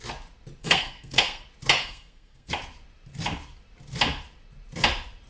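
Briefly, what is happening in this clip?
Kitchen knife dicing an onion on a wooden cutting board.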